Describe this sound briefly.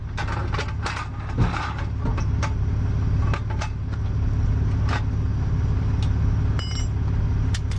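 Tow truck engine idling with a steady low hum, while metal hardware on the wheel lift clinks and knocks as a car is secured for towing.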